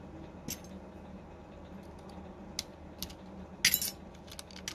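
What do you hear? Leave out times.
Sharp little clicks and clinks of plastic and metal as the wireless-charging coil cover is pried off a Samsung Galaxy S20's frame by hand.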